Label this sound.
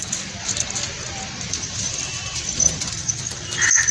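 animal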